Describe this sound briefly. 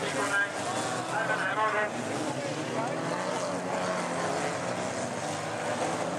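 Race car engines revving up and down as several cars accelerate and lift off around the bends of a dirt autocross track.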